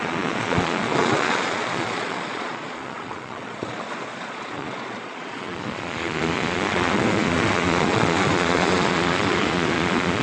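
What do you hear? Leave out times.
Surf breaking and washing in over a rocky beach, coming in surges.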